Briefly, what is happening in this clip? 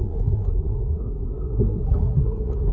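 Bus running at speed, heard from inside the cabin: low road and engine rumble with a steady drivetrain whine that climbs slowly in pitch, and a few bumps and rattles.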